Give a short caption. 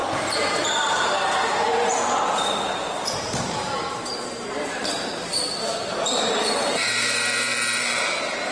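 Indoor basketball game noise echoing in a large gym: voices calling out and short high squeaks from the court.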